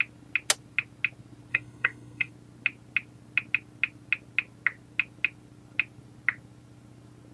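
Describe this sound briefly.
A small animal chirping.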